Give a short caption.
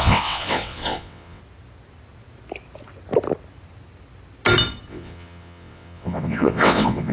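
A man drinking whisky, with wet gulps and swallows from a glass and irregular clicks and sloshes of liquid.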